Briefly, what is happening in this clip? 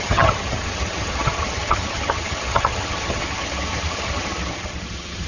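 Short lengths of firewood knocking together as they are picked up and stacked.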